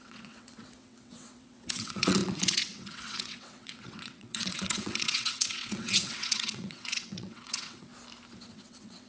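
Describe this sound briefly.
Dry kibble rattling and clattering inside a plastic Bob-A-Lot wobbling treat dispenser as a puppy noses and paws it across a hardwood floor, in irregular bouts of rattling with quieter pauses between. A faint steady low hum runs underneath.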